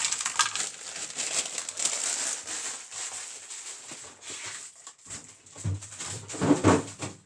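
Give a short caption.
Chopped onions sizzling in a frying pan, with plastic-bag crinkling.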